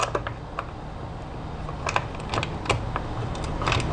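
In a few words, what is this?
workholding clamps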